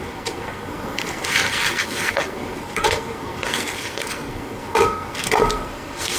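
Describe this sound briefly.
Apple chunks and komatsuna leaves being dropped into a glass blender jar: soft rustles of the leaves.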